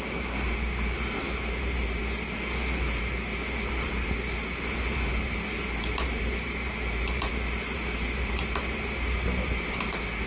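A computer mouse clicking: four quick double clicks spread over about four seconds starting halfway through. A steady low hum runs underneath.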